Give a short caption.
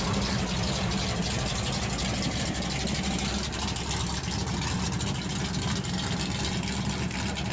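Dodge Coronet muscle car's V8 exhaust idling steadily as the car rolls slowly past.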